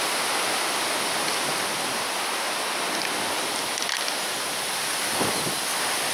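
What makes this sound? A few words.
wind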